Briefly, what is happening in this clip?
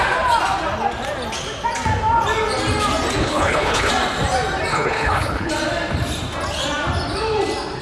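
Basketball being dribbled on a hardwood gym floor, repeated thuds echoing in a large hall, under continuous voices and calls from players and spectators.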